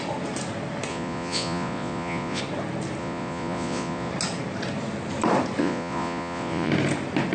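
Tableware sounds of a meal eaten by hand: faint clicks of fingers and food against a plate, one sharp knock about five seconds in, and a short run of clatters near the end.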